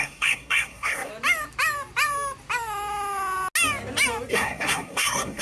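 French bulldog puppies whining: a quick run of high cries that fall in pitch, about three a second, with one longer held cry about three seconds in. The sound breaks off sharply just after it, and the whining goes on.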